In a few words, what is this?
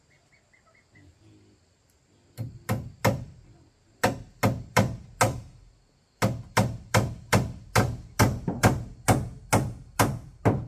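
hand tool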